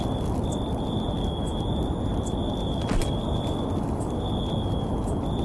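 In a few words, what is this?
garbage bag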